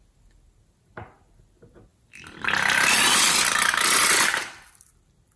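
Liquid and air forced out through the neck of a squeezed rubber balloon in a loud, noisy sputter lasting about two seconds, from about two seconds in. A sharp click at the start and a light knock earlier.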